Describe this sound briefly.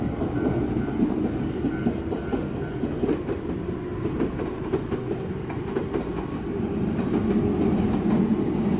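Electric commuter train passing close by, its wheels rumbling steadily on the rails with a light clickety-clack over the rail joints.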